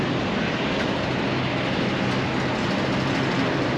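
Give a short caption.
Steady construction-site and street traffic noise: a constant rumble with a low machine hum beneath it, and a few faint short high squeaks late on.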